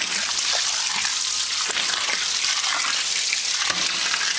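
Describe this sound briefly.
Red wine pump-over: Syrah juice sprays from a hose nozzle onto the cap of grape skins in a fermentation tank, making a steady splashing hiss of liquid on the skins.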